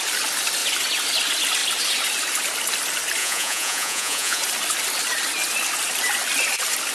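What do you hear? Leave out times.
Steady trickling of running water, like a small stream, even and unbroken throughout.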